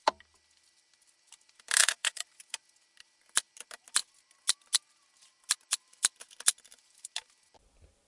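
An 18-gauge brad nailer driving brad nails into an MDF cabinet brace, a quick series of a dozen or so sharp snaps, coming two to three a second in the second half.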